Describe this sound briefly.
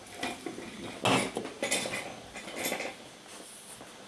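Hard objects knocking and clattering on a workbench: a few scattered knocks.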